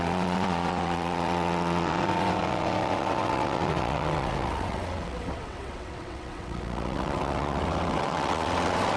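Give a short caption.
Harley-Davidson Milwaukee-Eight V-twin revving hard under load on a chassis dyno, its note climbing steadily in pitch.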